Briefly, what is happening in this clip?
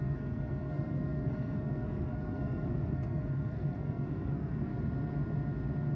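Steady cabin noise inside an Airbus A220-300 after takeoff: a dense rumble of airflow and Pratt & Whitney PW1500G geared turbofans.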